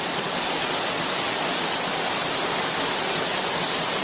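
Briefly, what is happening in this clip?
Small waterfall pouring over rocks into a pool: a steady, unbroken rush of water.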